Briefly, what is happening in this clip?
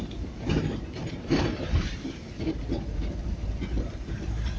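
Handling noise from a phone being jostled: irregular knocks and rubbing against the microphone over a steady low rumble.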